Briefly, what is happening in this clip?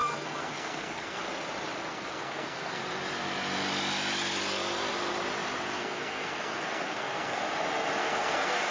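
Heavy tractor-trailer hauling an ISO tank container passing close by, its diesel engine running over tyre and road noise.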